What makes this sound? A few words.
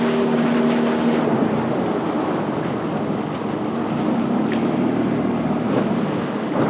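birds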